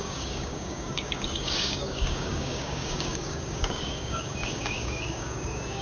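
Insects trilling steadily at a high pitch, with a bird giving short chirps in the second half and a few faint clicks.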